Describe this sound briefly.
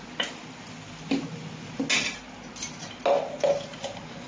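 Stainless-steel mixer-grinder jar knocking and clinking against aluminium pots as ground pitha batter is tipped and tapped out of it: scattered metal knocks of varying strength.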